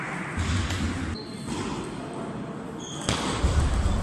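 Table tennis hall ambience, with a sharp ping-pong ball click about three seconds in and a couple of brief high squeaks.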